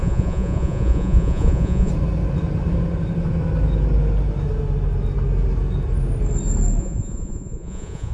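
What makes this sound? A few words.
bus engine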